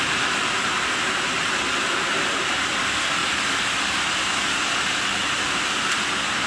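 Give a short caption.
Steady rushing noise of a vehicle driving through heavy rain, heard from inside the cabin: rain on the body and windscreen mixed with tyres on the wet road.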